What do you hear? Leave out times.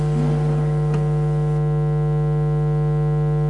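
Steady electrical hum, a low drone with a stack of even overtones.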